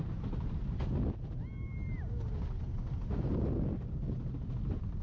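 Rocky Mountain Construction wooden roller coaster train running at speed along the track, with a heavy continuous rumble and rushing wind noise. About a second in, a rider lets out one long held scream.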